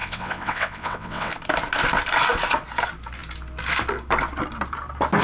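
Foil trading-card packs crinkling and rustling as they are handled and set down in stacks on a table, in irregular bursts with the loudest crinkle near the end.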